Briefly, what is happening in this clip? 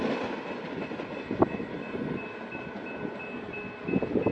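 Intermodal freight train's well cars rolling past, steel wheels clicking over the rail joints.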